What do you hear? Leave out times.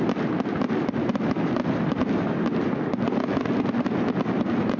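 Aerial fireworks display: a dense, continuous barrage of shell bursts and crackling.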